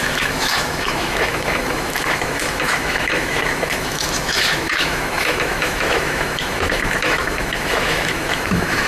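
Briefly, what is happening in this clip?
A person biting and chewing aloo samosas: crisp fried pastry crunching and wet chewing, in irregular short crackles.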